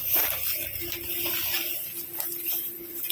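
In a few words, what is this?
ambient noise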